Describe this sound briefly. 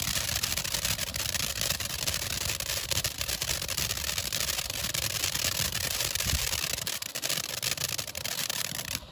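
Golden triangle ground fountain firework spraying sparks with a dense, rapid crackle.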